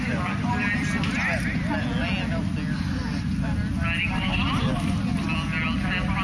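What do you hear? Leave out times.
Indistinct talking of nearby people, too unclear to make out words, over a steady low rumble.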